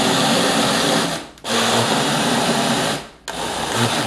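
Personal single-serve blender motor running at full speed, blending a smoothie in its cup. It stops briefly twice and starts again, pulsed in three runs.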